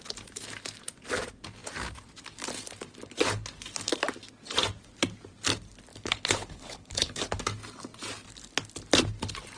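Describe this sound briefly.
Hands squeezing, stretching and pulling apart thick slime: a dense run of crackles, pops and soft tearing sounds.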